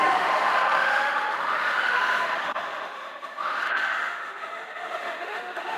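Low, steady murmur of a spectator crowd in an indoor sports hall, with no single voice standing out.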